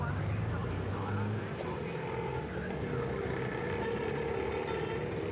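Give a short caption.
Diesel bus engines running close by on a busy street.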